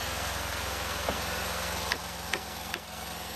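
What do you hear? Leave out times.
Small tractor engine running steadily at low revs, with a deep, even hum, as it pulls a float past close by.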